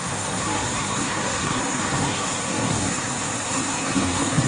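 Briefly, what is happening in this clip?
Candy front-loading washing machine tumbling laundry in water during a rinse: the drum motor hums steadily while the wet load sloshes.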